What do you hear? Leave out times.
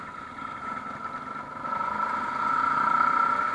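Motorcycle engine running at low speed amid slow, dense city traffic.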